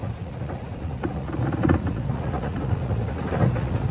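Runaway Mine Train coaster cars running up the track: a steady low rumble with a few faint clanks.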